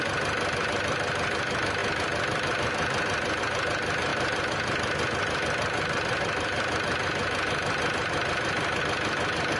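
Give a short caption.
Mitsubishi Triton common-rail diesel engine idling rough, with a metallic knock. The mechanic suspects that a faulty injector or a problem in the combustion chamber causes the knock, the same fault behind the white smoke and lack of power.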